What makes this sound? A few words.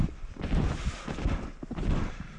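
footsteps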